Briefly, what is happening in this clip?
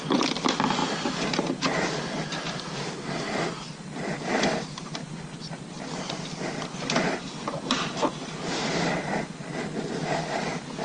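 Irregular swishing and rustling of a jacket rubbing against a chest-mounted microphone while hands work a thin wire and plastic parts inside a generator housing, with a few small sharp clicks.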